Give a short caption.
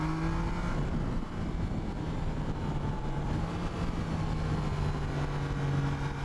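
Triumph Trident 660's inline three-cylinder engine running while under way, its note rising and falling several times as the throttle is opened and closed, over heavy wind rush on the microphone.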